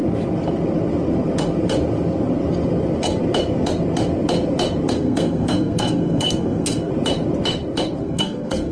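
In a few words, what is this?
hammer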